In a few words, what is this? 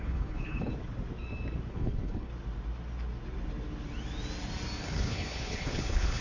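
orbital sander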